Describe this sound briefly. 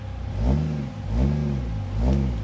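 Turbocharged Ford Barra straight-six in a GU Nissan Patrol revving under load as it crawls over a log: one long rise and fall in pitch.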